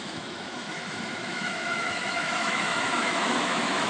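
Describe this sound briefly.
Container freight train hauled by an electric locomotive rolling past.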